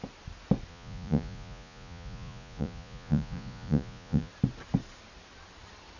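Footsteps of someone walking with a handheld camera, heard as about a dozen dull, uneven thumps over a faint low wind rumble.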